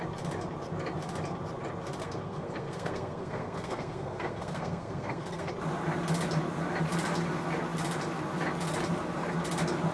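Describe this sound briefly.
Sheldon metal shaper running a finishing cut with a round-nosed tool bit: a steady low hum from the motor and drive.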